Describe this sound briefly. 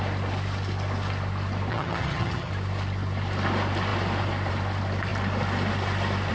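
An idling engine hums steadily and low, under an even wash of wind noise with scattered faint clicks.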